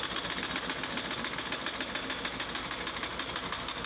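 Pneumatic 1-inch impact wrench hammering rapidly and without pause, with a hiss of air, as it strains at the large self-locking nut on a tank track's center guide. The gun is not yet oiled and is short of air pressure.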